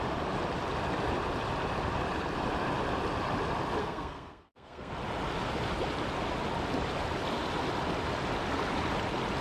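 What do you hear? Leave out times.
Steady rushing of flowing river water.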